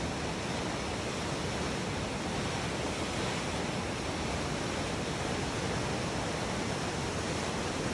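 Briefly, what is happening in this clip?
Whitewater of a large river forced through a narrow rock gorge, a steady, unbroken rush of water.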